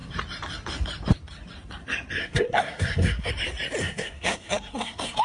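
Laughter with snickering and chuckling, louder from about halfway in, cutting off abruptly near the end.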